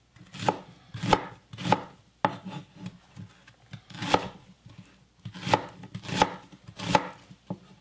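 Kitchen knife slicing a peeled onion into wedges on a wooden cutting board: about nine separate, unhurried chops, each ending with the blade knocking on the board, with a pause of about two seconds partway through.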